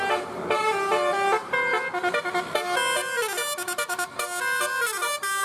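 Bus telolet horn (a Basuri multi-tone horn) playing a tune of changing notes, breaking into quick stuttering pulses of the notes from about halfway through.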